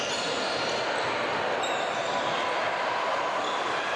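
Sound of a basketball game in a gym: a basketball bouncing against a steady din of players' and spectators' voices.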